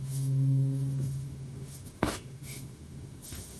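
Plastic laptop bottom cover being handled: faint rustling and one sharp click a little over one and a half seconds in. Under it, a low steady hum lasts about two seconds and then stops.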